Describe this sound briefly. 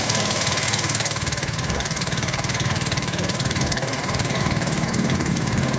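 A fishing boat's engine running steadily and loudly.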